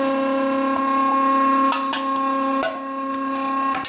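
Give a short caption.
The 420 oz-in stepper motors of a DIY CNC machine's Z axis give a steady whine as they drive the spindle down onto an aluminium Coke can.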